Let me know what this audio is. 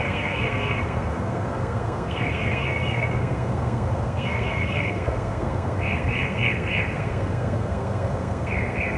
Small Town at night
Recorded at night in a small town. Cars pass by, a mocking bird sings, the occasional dog barks.
ambient, atmo, atmos, atmosphere, atmospheric, background, background-sound, birds, California, cars, field-recording, nature, noise, soundscape, suburb, suburban, town, traffic, white-noise